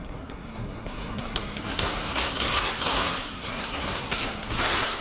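Paper fast-food bag crinkling and rustling as it is handled, with a few light crackles at first, then a longer burst of rustling about two seconds in and a shorter one near the end.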